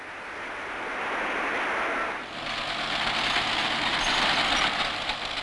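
Steady rushing machinery noise with no clear pitch. About two seconds in it jumps to a louder, hissier sound.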